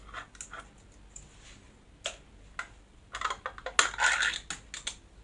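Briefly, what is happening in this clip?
Hands handling food packaging: irregular clusters of light clicks and plastic crinkling.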